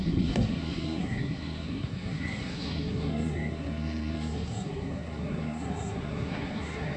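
Four-wheel-drive John Deere tractor's diesel engine running steadily under load as it pulls two tillage implements, a low even drone. A short sharp knock about half a second in.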